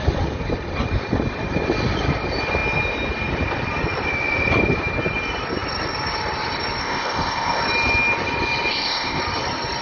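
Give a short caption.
Narrow-gauge tourist train on the move: steel wheels squealing thinly against the rails over the steady rumble of the cars rolling along the track, heard from aboard an open-air passenger car.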